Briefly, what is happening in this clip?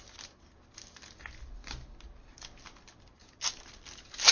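A cardboard trading-card box being torn open, and a foil card pack ripped open and crinkled.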